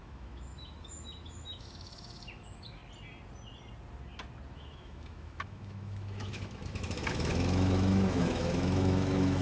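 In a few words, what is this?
lawn mower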